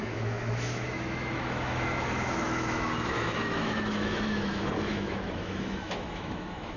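Large truck driving past close by, its engine running low and steady, growing louder to a peak about halfway through and then fading, with a single sharp knock about five seconds in.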